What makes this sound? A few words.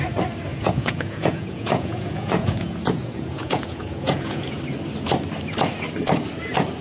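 knife chopping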